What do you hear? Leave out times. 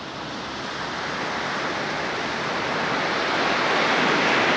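Sea surf breaking on a sandy beach.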